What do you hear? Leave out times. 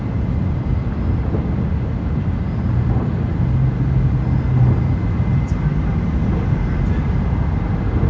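Steady low rumble of city traffic, with a faint steady high tone throughout.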